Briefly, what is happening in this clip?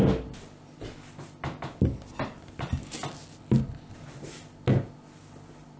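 Dishes, a wooden chopping board and a knife set down one after another on a tabletop: about six sharp knocks and clunks.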